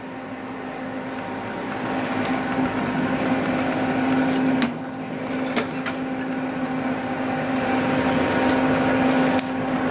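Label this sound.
shrink wrap machine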